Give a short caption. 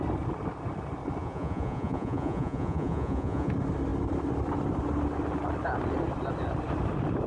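Wind buffeting the microphone on a moving motorcycle, in irregular gusts, over the steady noise of the bike's engine and tyres on the road.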